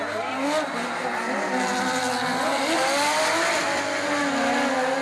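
Drift cars' engines revving hard, the pitch rising and falling, with tyres squealing as the cars slide sideways through the turn.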